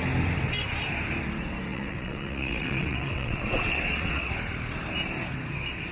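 Small motorcycles running past close by, their engines a steady rumble that swells and fades over busy street traffic.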